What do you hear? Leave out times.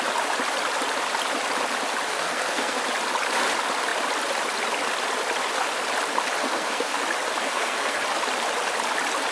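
Small, shallow stream flowing over rocks and stones: a steady, even rush of water that does not change.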